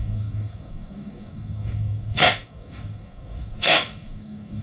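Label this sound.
hand claps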